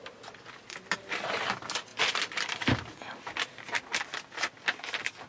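A car sun visor still in its plastic protective wrap being handled and folded up: the plastic crinkles in an irregular run of small clicks and crackles, with one louder sharp click about two and a half seconds in.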